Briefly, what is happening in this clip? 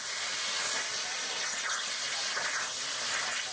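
CNC plasma torch cutting steel plate, a steady hiss from the arc and its air jet.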